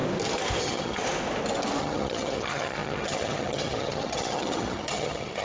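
Tournament playing-hall ambience: scattered sharp clicks and taps, typical of chess pieces being set down and clocks being pressed at nearby boards, over a low steady room noise.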